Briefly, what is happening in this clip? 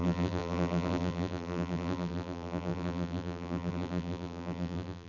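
JR 8000 series electric limited express train passing close by.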